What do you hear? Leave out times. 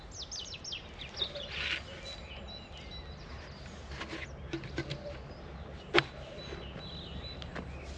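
Small birds chirping on and off over a steady low outdoor rumble, with light scraping and clicks of hand-trowel work in dry soil.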